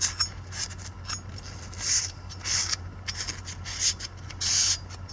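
A cloth wiping oil off the gasket surface of a Kawasaki KLX140 cylinder: a few short, soft rubbing strokes with light clicks.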